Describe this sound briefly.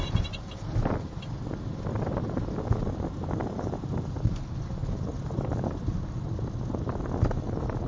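Small plane's cabin noise during a landing: the engine drones steadily.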